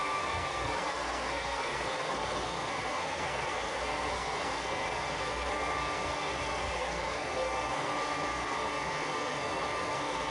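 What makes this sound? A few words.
hair dryer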